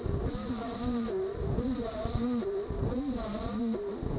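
Beaver HDZero CNC router milling aluminum tool plate. A steady high whine runs under lower machine tones that rise and fall every half second or so.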